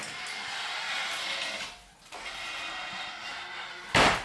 Soundscapes > Other
Screen door at Kluane Cabins
A screen door with creaky hinge opens and closes. One version from inside a cabin, the other from outside? Door constructed of wood. Recorded at the Kluane Cabin at Kluane Cabins near Kathleen Lake, Yukon.
door-hinge, field-recording, kluane-cabins, kluane-national-park, screen-door, squeaky-hinge, yukon